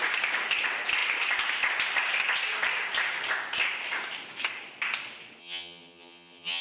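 Audience applauding: dense clapping that thins out about four and a half seconds in, trailing off to a few scattered claps.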